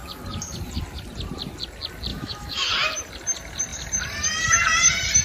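Birds calling: a fast run of short, high chirps about four or five a second, a louder call about two and a half seconds in, and a longer, fuller call a second before the end, over a steady low rumble.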